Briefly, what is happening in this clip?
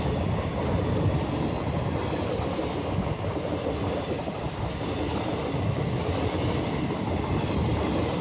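Passenger coaches of an Indian express train passing close by at speed: a loud, steady rush and rattle of wheels on the rails as coach after coach goes by.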